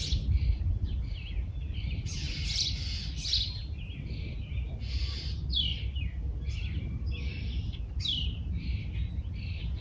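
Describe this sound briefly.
Birds chirping outdoors: many short, high calls one after another, over a steady low rumble.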